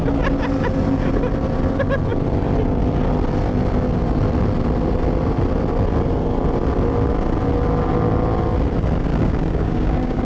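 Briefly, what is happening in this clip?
Aprilia RS660's parallel-twin engine running at a steady highway cruise, its pitch drifting gently up and down, with heavy wind noise on the microphone.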